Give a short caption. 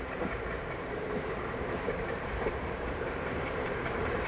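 Passenger train running along the line, heard from an open coach window.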